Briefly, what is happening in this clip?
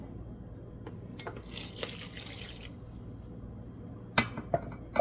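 Warm water poured into a plastic bowl of flour and stirred in with a spatula.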